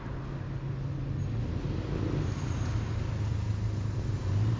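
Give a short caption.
A motor vehicle on the road: steady road and wind noise.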